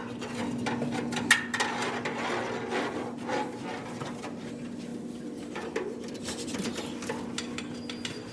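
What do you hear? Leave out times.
A long cane tapping and scraping on the floor in irregular light clicks as a blindfolded walker feels her way, with a few louder knocks.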